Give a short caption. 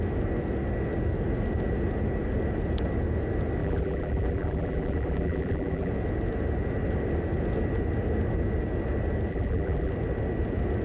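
Steady road and engine noise heard inside a car cruising at highway speed.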